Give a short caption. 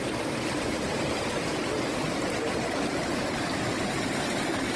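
Steady rush of flowing water, like a stream.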